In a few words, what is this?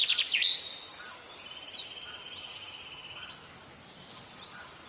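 bird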